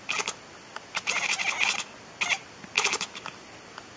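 A cat meowing: a few short calls and one longer call about a second in.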